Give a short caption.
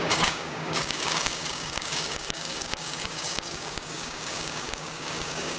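Shielded metal arc (stick) welding: the arc crackles and sizzles steadily, with scattered small pops. It is louder.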